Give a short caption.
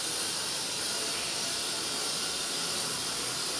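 Steady hiss of a gas-fired crucible furnace burner during a bronze pour, changing abruptly a few times.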